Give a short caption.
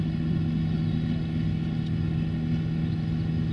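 Diesel train engine idling: a steady, even hum.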